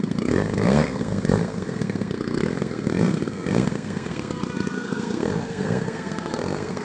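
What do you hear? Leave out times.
The Big Hots RC plane's 55cc gas engine runs steadily at a low throttle setting, with several short throttle blips.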